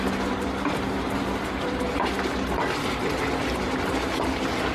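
Wooden spoon stirring fried chicken pieces into thick orange sauce in a nonstick sauté pan over the heat, with a low sizzle and a few sharp knocks of the spoon against the pan.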